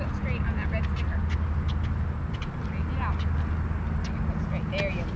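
A steady low rumble with a few faint, distant children's voices and scattered light clicks.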